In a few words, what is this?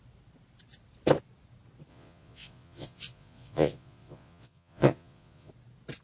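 dice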